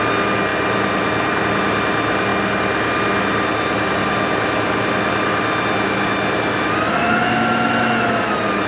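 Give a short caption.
A 2010 Dodge 5500 bucket truck running with its PTO hydraulic pump engaged while the ETI aerial boom is operated. It makes a steady engine and pump hum whose pitch swells and falls a few times as the boom moves.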